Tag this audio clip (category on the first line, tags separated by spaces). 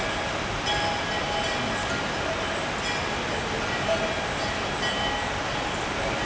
Soundscapes > Nature
cowbells field-recording grassland water